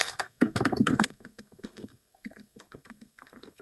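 Typing on a computer keyboard: a quick run of key clicks in the first second or so, then a few scattered faint clicks.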